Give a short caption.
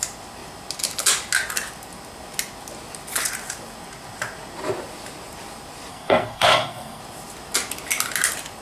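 Raw eggs being cracked open and their shells pulled apart.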